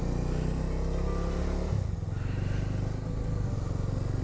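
Bajaj Dominar 250's single-cylinder engine running as the motorcycle rides slowly in town, heard from the rider's seat. Its note rises slightly, then breaks and drops about two seconds in.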